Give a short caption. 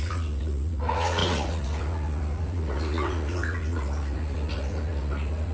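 Bathtub water sloshing and splashing as a radio-controlled scale crawler drives through it half-submerged.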